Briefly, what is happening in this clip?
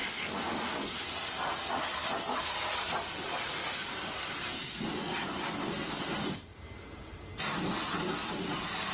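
Steam cleaner wand jetting steam over a car's engine bay.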